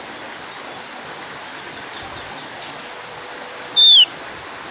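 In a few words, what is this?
white-eye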